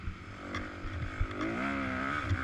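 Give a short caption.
Motocross dirt bike engine racing at full throttle, its pitch climbing and falling again and again as the rider accelerates, shifts and backs off, with wind buffeting the microphone and occasional sharp thumps from the bike over bumps and landings.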